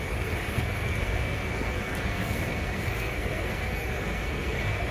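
Car in motion heard from inside the cabin with a side window down: a steady low rumble of engine and tyres.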